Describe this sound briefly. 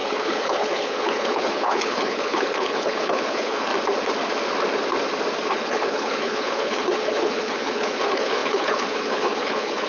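A steady rush of water spray and boat noise, with irregular sharp slaps and knocks as tuna are swung aboard on poles and land on the deck.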